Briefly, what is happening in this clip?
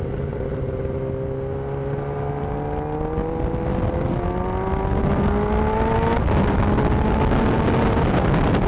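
Kawasaki ZX-10R's inline-four engine heard onboard at racing speed, its pitch climbing and dropping several times as the bike is accelerated, shifted and slowed through corners.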